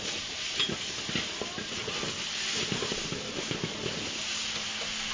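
Food sizzling and frying in a wok while it is stirred, with a steady hiss and many quick irregular scrapes and clinks of the utensil against the pan.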